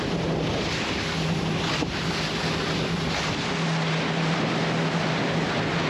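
Boat running at speed on open water: a steady engine drone under heavy wind buffeting on the microphone and rushing water against the hull.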